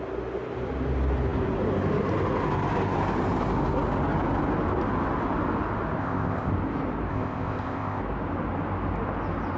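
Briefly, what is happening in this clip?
A car passing on the street.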